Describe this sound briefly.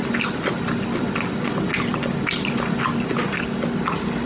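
Close-miked biting and chewing of a crisp taco shell filled with beef, coleslaw and cheese: frequent sharp crunches and cracks of the shell with wet chewing in between. A steady low hum runs underneath.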